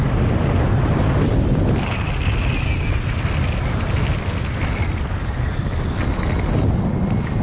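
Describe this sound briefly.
Wind buffeting the microphone while a snowboard slides and carves downhill, its base and edges hissing and scraping over crusty snow.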